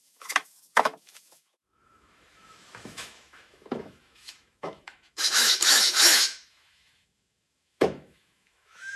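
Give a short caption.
Unboxing handling sounds: a run of rustles, clicks and knocks from a cardboard box and a plastic tool case, a louder rustling burst, and a single thump.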